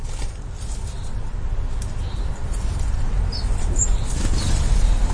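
House sparrows at a seed dish: light taps and wing flutters, with a few short high chirps around the middle, over a steady low rumble.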